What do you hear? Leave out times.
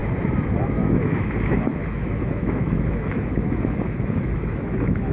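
Steady wind buffeting the microphone aboard a boat on open water, a rushing, fluttering noise concentrated in the lows.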